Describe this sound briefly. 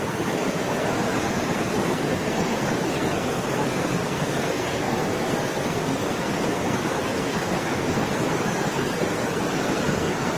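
Muddy backwash water from a rapid sand filter pouring in several streams over the wash-water troughs during backwashing, as the dirt is washed out of the sand bed. A steady, even rush of falling and splashing water.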